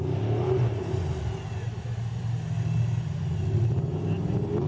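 Jeep Wrangler's engine revving hard as it crawls through deep mud, its pitch rising and falling with the throttle.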